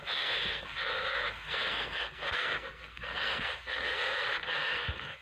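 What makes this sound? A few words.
breathing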